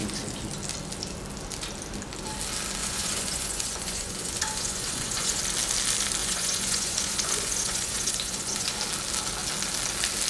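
Grilled zucchini slices sizzling in hot olive oil as they are laid one by one into a frying pan, the sizzle growing louder about two and a half seconds in as more slices go in.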